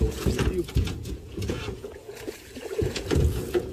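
Low rumbles and thumps of wind buffeting the microphone, the strongest about three and a half seconds in, over the splashing of a hooked sockeye salmon thrashing at the surface.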